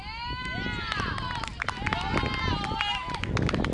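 Low rumble of wind buffeting the microphone, with several overlapping high-pitched calls that rise and fall, each about half a second to a second long.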